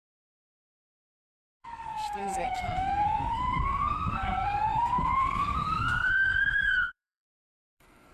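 Siren wailing, its pitch sliding up in slow repeated sweeps over low street noise, then stopping abruptly.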